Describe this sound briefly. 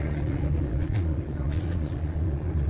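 A low, steady rumble with faint voices in the background.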